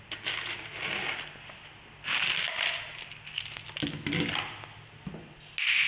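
Ice cubes dropped by the handful onto whole raw fish in a plastic basin, clattering and crackling as they land and slide among the wet fish. The loudest drops come about two seconds in and again about five and a half seconds in.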